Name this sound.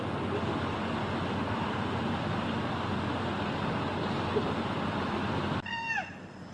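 bird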